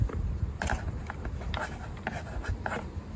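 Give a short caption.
Scattered metallic clicks and clinks of a ring spanner on the kick-start lever bolt and the lever being handled on a Honda Today scooter's engine side cover.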